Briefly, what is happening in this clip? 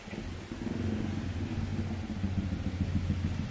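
City street traffic.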